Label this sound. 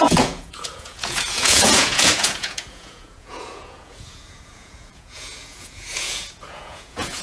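impact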